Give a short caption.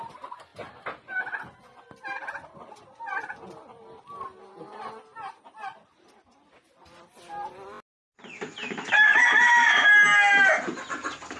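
Chickens clucking in a flock.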